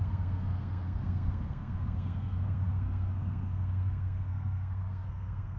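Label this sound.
ambient noise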